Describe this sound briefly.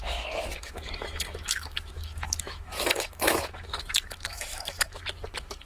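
Close-miked eating from a paper cup.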